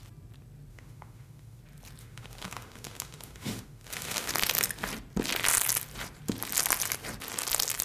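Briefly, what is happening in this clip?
Sticky slime mixed with slushy beads being squeezed and kneaded by hand, making squishing sounds.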